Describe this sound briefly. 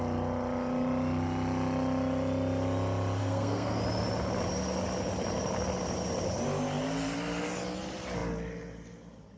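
Drag racing car's engine running at the starting line.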